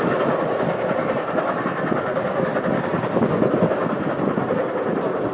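Steam locomotive hauling a train past, a steady, continuous rush of exhaust and running noise.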